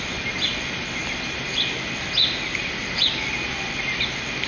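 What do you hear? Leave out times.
Steady outdoor drone of insects, with a handful of short, high bird chirps scattered through the first two-thirds.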